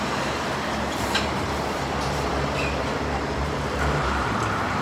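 Transit bus engine running in street traffic: a steady low hum with road noise.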